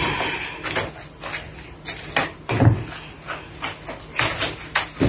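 Hand potato masher pressing thawed, watery pumpkin in a plastic bowl: soft, irregular knocks against the bowl.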